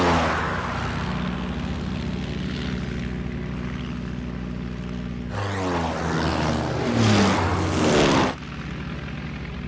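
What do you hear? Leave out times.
Piston-engined WWII fighter plane flying low past.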